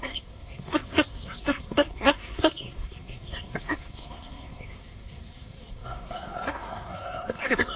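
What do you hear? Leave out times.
Ducklings peeping and ducks feeding on scattered grain, with an irregular patter of short sharp pecks on the ground.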